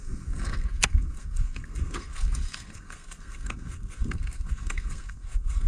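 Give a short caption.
Wind buffeting the microphone in uneven low gusts, with light water lapping and many small ticks against a kayak hull.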